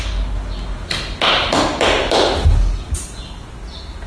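About six sharp knocks or taps in quick succession, starting about a second in and ending a little past halfway, each with a short ring of the room after it.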